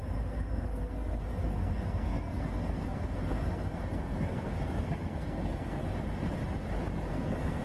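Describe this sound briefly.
Diesel freight train passing.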